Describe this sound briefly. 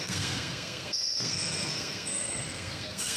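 A basketball bouncing on a wooden gym floor with a few dull thuds, mixed with short high squeaks of sneakers, during a youth basketball game in a large hall.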